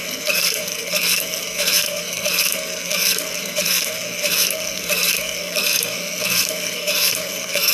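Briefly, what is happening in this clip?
Small TT gear motor driving a 3D-printed cam against a flexible PLA tab.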